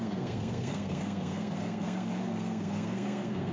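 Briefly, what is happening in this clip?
Engine of a lifted mud truck on tall mud tires revving up and down repeatedly as it pushes through muddy water, its pitch dipping and climbing several times.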